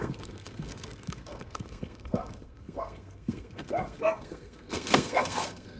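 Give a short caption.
A dog barking in short, repeated barks.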